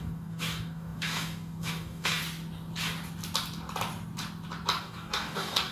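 Cat raking and scratching granular litter in a plastic litter tub with its front paw, covering its waste: a run of gritty scrapes about two a second, coming faster near the end.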